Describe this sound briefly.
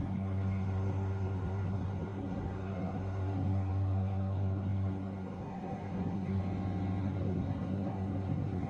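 York variable-speed-drive air-cooled screw chiller running: a steady machine hum, strongest low down.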